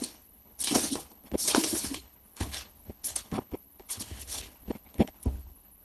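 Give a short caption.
Bearded dragon's claws scratching and scrabbling against a mirror and a laminate floor, in about ten short, irregular bursts.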